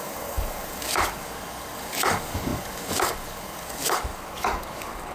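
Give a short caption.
A kitchen knife chopping potatoes on a wooden cutting board: irregular sharp knocks of the blade striking the board.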